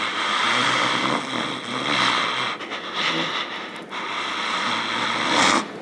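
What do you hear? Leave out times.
A man snoring.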